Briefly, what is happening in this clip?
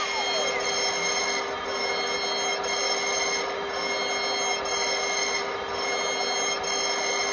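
CNC router spindle whining steadily while a fine tapered bit mills a 2.5D relief in softwood on a finishing pass.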